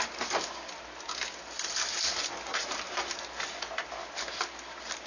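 Thin plastic shrink-wrap being peeled off a cardboard box and crinkled by hand, in irregular crackles and rustles.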